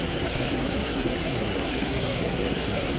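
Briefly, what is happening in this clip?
Large waterfall in flood and its swollen river pouring over rocks: a steady rush of falling and churning water.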